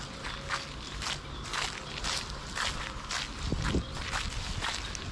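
Footsteps of one person walking on a packed dirt path, at a steady pace of about two steps a second.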